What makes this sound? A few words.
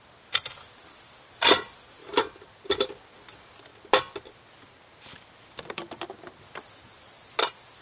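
knocks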